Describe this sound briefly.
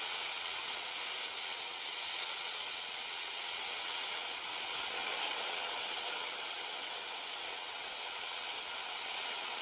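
Plasma cutter cutting through quarter-inch steel plate.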